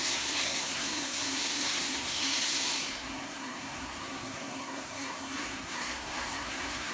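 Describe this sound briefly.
Wet-operation deburring machine with planetary disk brush heads running.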